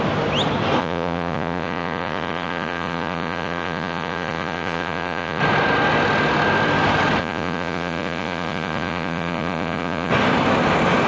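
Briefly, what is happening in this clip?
Steady traffic and construction-site din with no speech.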